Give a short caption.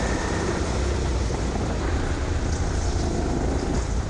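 Go-kart engine running continuously as the kart is driven around an indoor track, heard from the driver's seat, with the noise of the ride heavy in the low end.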